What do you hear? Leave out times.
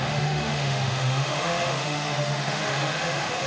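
Four-cylinder demolition derby car engines revving hard, their pitch rising and falling as the cars push and ram each other.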